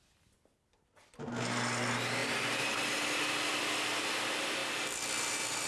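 Portable table saw switched on about one and a half seconds in, its motor spinning up and then running steadily while a narrow strip is ripped through the blade.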